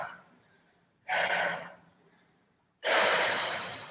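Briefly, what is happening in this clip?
A woman's heavy breathing from exertion during a hip-lift and leg-lift exercise.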